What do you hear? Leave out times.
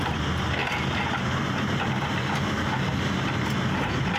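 Excavator-mounted hydraulic rock breaker hammering a boulder in rapid, continuous blows, over the steady running of the CAT excavator's diesel engine.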